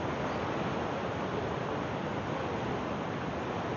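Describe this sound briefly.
Steady rushing wash of surf on a sandy beach, even and unbroken.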